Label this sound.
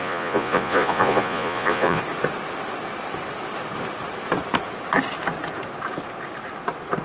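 brake light switch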